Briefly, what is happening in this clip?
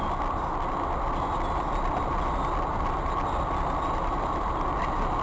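Steady road noise of a car driving, heard from inside the cabin through a windshield dashcam's microphone: a continuous hiss and rumble of tyres, wind and engine.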